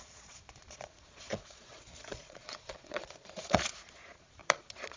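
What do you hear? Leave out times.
Cardboard phone packaging being handled and opened by hand: paper tearing and crinkling among scattered taps and knocks against the box.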